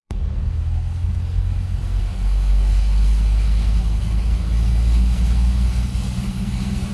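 Toyota Land Cruiser's engine running with a steady low rumble, heard from inside the cabin while the vehicle drives slowly through a flooded street; it grows louder a little over two seconds in.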